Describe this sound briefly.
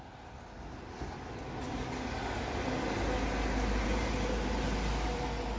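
A city bus driving past on the street below.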